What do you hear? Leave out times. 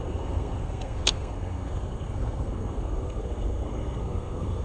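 Steady rush of flowing creek water.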